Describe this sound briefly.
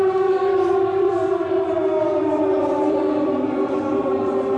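Siren wailing.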